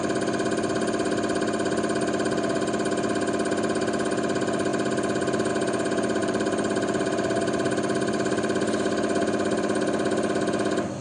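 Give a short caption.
Common rail injector test bench running its automatic test: the electric drive spinning the high-pressure pump.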